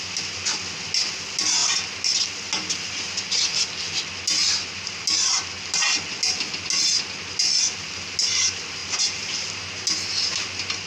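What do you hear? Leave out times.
Metal spoon scraping and clinking against a steel kadai in irregular strokes as a thick tomato-onion masala is stirred, over a steady sizzle of frying in oil. The masala is being fried until the oil separates.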